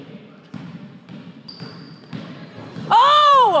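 A few soft basketball bounces on a hardwood gym floor. Near the end comes a loud, drawn-out cry from a woman's voice, rising then falling in pitch, as a three-point shot goes up.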